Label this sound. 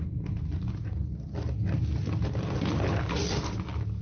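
rustling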